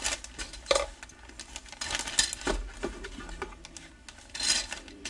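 Plastic model-kit sprues being handled and pushed into clear plastic bags: the bags crinkle, with irregular light clicks and rattles of the hard plastic parts.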